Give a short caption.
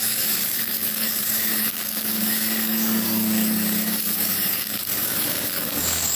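Four-stroke brush cutter running with its nylon trimmer line spinning and cutting grass short.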